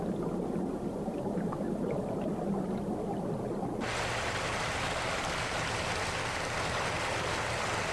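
Stream water running over rocks, steady and without a rhythm: a dull, low rush at first, turning about halfway through into a brighter, fuller hiss of flowing water.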